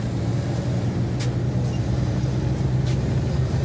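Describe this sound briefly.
Scania OmniLink city bus under way, heard from inside: a steady low engine and drivetrain hum with road noise.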